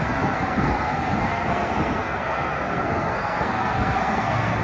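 Steady hum of road traffic, with wind buffeting the microphone.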